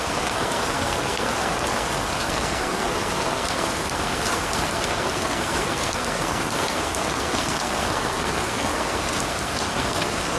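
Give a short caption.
Steady rain pattering on foliage: a faint, even hiss with many scattered light ticks of drops.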